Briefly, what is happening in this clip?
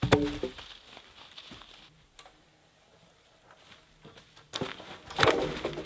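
Dry deadwood poles knocking and clattering together as they are handled and dropped.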